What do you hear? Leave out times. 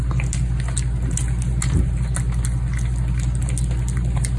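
A cat chewing and lapping wet cat food from a plate: a steady run of small wet clicks over a low steady hum.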